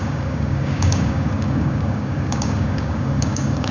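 A few light computer mouse clicks, some in quick pairs, over a steady low background hum.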